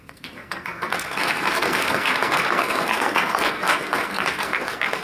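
Audience applauding, many hands clapping, building over the first second and dying away near the end.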